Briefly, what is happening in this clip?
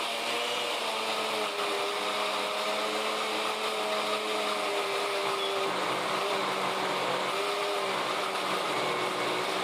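Countertop blender running steadily, puréeing chopped onion, green pepper, garlic and olive oil into sofrito.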